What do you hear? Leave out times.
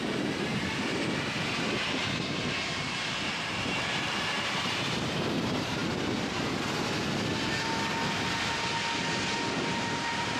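Boeing 777-200 airliner's twin turbofan engines at takeoff thrust during the takeoff roll.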